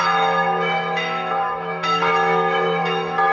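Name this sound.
church bell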